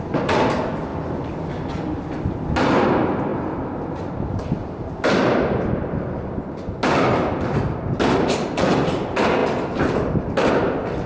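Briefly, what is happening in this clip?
Honour guard soldiers' boots striking a stone floor in slow ceremonial marching step, each strike echoing in a large hall. A few widely spaced strikes come first.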